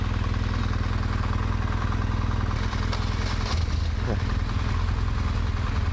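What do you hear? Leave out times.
BMW R1200 GS Adventure's flat-twin boxer engine heard from the rider's own bike, with wind and road noise.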